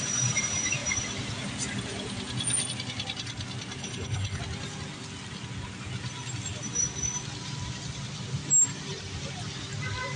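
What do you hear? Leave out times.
Slow road traffic: motorcycle and car engines running close by in a steady low hum, with a few short, thin, high squeals and voices in the background.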